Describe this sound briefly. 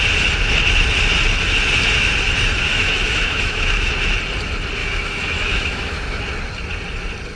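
Motorcycle running along a dirt road.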